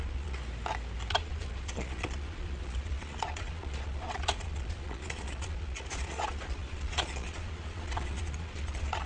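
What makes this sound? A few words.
trimmer head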